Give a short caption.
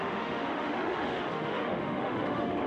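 Formation of KAI T-50B jet trainers flying overhead, their turbofan engines making a loud, steady jet noise.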